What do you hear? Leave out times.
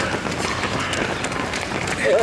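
Footsteps of many runners in running shoes on a paved path, a continuous patter of footfalls as a stream of runners passes, with voices in the background.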